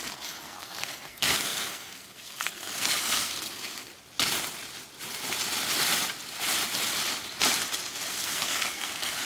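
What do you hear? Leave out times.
Leafy branches being chopped with a machete and dragged through dense foliage: irregular sharp chops and snapping stems over steady rustling of leaves.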